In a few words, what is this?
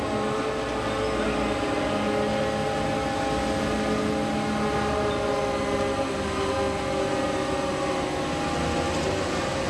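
crane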